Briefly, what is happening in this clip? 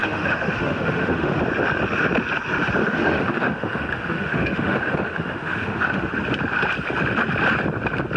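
Wind buffeting the microphone and water sloshing and splashing at the side of a boat.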